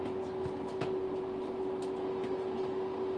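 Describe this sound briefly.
A steady hum with one constant pitched tone, under light rustling and soft taps of foam squishy toys being rummaged through in a bathtub.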